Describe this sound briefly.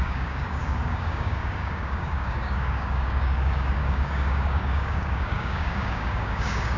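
Distant road traffic from a main road.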